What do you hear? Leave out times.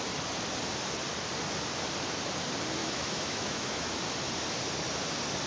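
Waterfall: the steady, unbroken rush of falling water, even in level throughout.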